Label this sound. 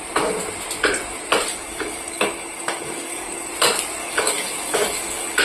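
spoon and pan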